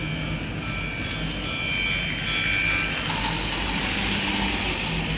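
Toy train, a locomotive hauling freight wagons, running on plastic track as it passes close by: a quick run of clicks and rattles from the wheels and mechanism, loudest about one and a half to three and a half seconds in, with a hiss as the locomotive goes past.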